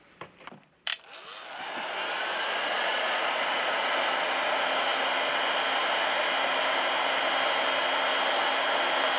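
Hot air gun blowing steadily, switched on about a second in, with a faint whine that rises as its fan spins up and then holds. The hot air is softening the adhesive that holds the phone's vibration motor, after a few light clicks of handling.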